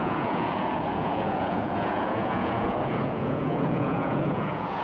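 Loud, steady jet roar from a four-ship diamond of Blue Angels F/A-18 Hornets, their twin turbofan engines at flight power as the formation passes.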